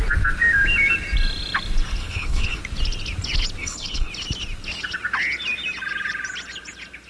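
Small forest birds singing, a mix of short chirps and trills, over a low rumble, fading away to silence.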